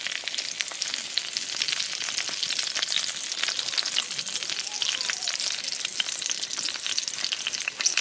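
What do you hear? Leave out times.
Food frying in a pan.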